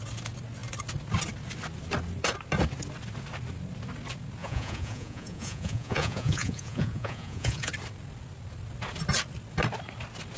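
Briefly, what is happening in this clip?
A large kitchen knife cutting and tapping through watermelon rind against a cutting board: a long run of sharp clicks and knocks over a steady low hum.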